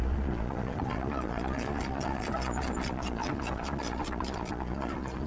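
Heavy diesel engine of earthmoving machinery running steadily, with a rapid run of sharp metallic clicking through the middle.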